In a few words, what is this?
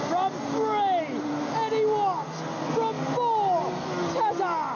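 go-kart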